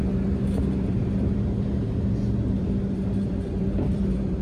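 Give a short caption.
Nova Bus LFS city bus heard from inside the cabin.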